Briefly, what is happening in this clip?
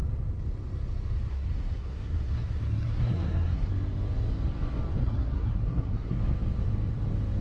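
BMW F800GT motorcycle's parallel-twin engine running on a mountain climb, its pitch rising and falling several times as it accelerates and slows through the bends, over a steady low rumble of wind and road.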